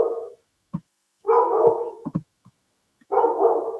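A dog barking faintly in the background: three drawn-out barks, about a second and a half apart.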